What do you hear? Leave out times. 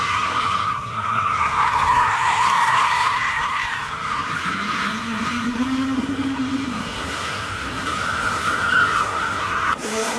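A car drifting in circles, its engine revving up and down at high rpm while its tyres squeal in long screeches.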